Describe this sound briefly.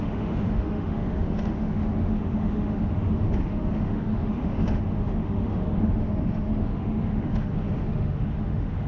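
Steady engine and road noise of a moving car.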